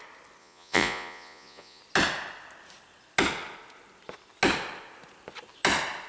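Sledgehammer striking a steel felling wedge driven into the back cut of a tree: seven evenly paced blows, each about a second apart and ringing briefly.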